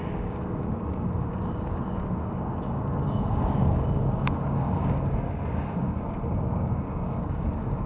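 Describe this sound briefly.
Road and engine noise heard from inside a moving car, a steady low rumble with some held low tones.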